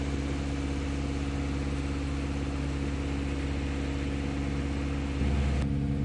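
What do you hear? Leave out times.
A small boat's motor running steadily with a low, even hum.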